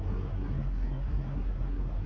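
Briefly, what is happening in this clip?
River cruise boat's engine running steadily underway, a low even hum heard on board.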